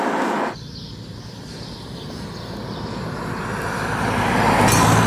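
Road and wind noise cuts off abruptly under a second in. Then a Volkswagen T-Cross compact SUV approaches and passes close by, its tyre and engine noise building steadily to a peak near the end.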